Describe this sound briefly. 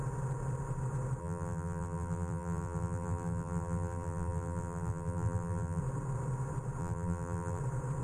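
Honda Gold Wing motorcycle cruising at highway speed: a steady engine drone mixed with wind rush.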